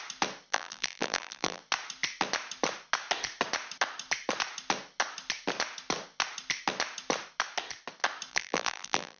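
Rhythmic hand clapping in a steady, repeating pattern, about five claps a second.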